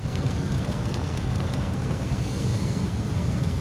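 Steady cabin noise of a car driving on a wet road in rain: a low rumble with an even hiss of tyres and rain over it.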